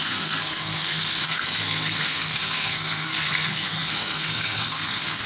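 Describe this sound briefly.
Tap water pouring steadily into a tub of iced water and over a plastic basket of shucked scallops, a constant splashing gush. A steady low hum runs underneath.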